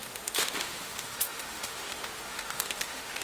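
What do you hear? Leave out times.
Steady rain pattering on leaves and ground, with the crinkle of a plastic food packet being opened and handled.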